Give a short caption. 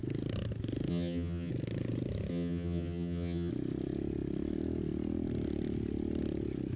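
Apollo RFZ 125cc pit bike's single-cylinder four-stroke engine running at low speed, its pitch rising and falling with the throttle over rough ground. Scattered clattering knocks come from the bike jolting over rocks.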